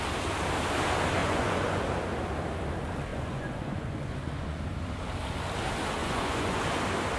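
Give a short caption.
Small waves washing against a rocky shore.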